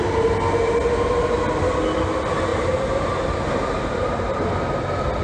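London Underground Central Line 1992-stock tube train pulling out of the platform, its traction motors whining with a rising pitch over a steady rumble as it accelerates away into the tunnel. The sound eases off a little in the second half.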